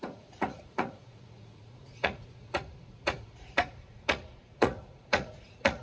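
Hammer striking nails into timber: three blows, then a steady run of about two blows a second, each a sharp crack with a short ring.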